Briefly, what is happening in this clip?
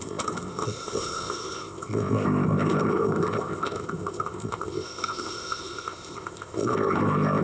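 Scuba diver breathing through a regulator underwater.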